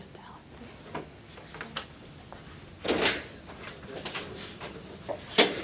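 Hushed whispering among students at a table, with a breathy stretch about two and a half seconds in. There are a few faint clicks and a short, louder knock near the end.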